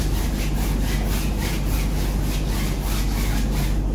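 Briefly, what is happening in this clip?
Paintbrush scrubbing paint onto a large stretched canvas: a steady run of quick rubbing strokes, over a low steady hum.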